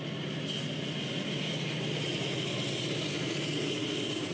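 Freight train rolling past: a steady rumble and rail noise from the cars, with no horn sounding.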